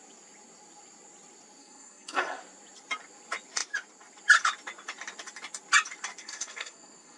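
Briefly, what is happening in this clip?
Scattered clicks, clinks and light knocks from a metal hurricane lantern and a plastic bottle handled on a wooden stump table. A steady high insect drone runs underneath.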